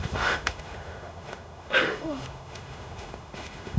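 Footsteps and rustling through woodland undergrowth, with scattered small clicks and knocks and a low rumble of phone handling noise. Two short breathy voice sounds come about half a second in and again about two seconds in.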